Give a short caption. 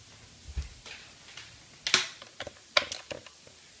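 Handling noise: a few separate sharp clicks and light knocks.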